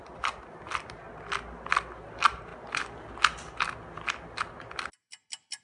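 Plastic 2x2 puzzle cube clicking as its layers are turned by hand, sharp irregular clicks about two a second. About five seconds in, it gives way to a quick, even run of ticks.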